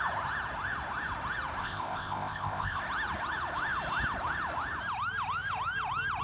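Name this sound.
siren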